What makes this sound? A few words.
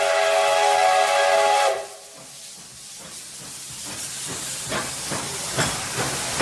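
steam whistle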